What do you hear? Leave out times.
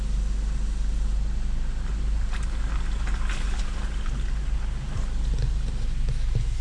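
Jeep Rubicon driving slowly along a dirt forest trail: a steady low engine and tyre rumble with wind buffeting the microphone.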